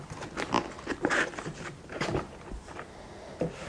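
Cardboard being handled as a small accessory box is opened: an irregular run of short scrapes, rustles and taps from the flaps and the packed contents. The sounds are busiest in the first couple of seconds and thin out later.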